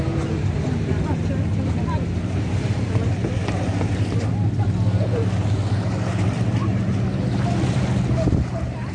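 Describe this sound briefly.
A steady low hum, like a running motor, under small waves lapping on a sandy shore, with voices in the background.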